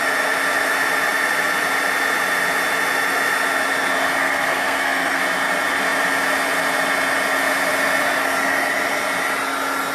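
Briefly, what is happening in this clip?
Handheld heat embossing tool running steadily.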